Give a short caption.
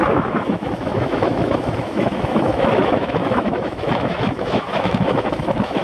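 Wind buffeting the microphone of a bike-mounted camera on a road bike moving at about 29 mph: loud, steady rushing noise that swells and dips in gusts.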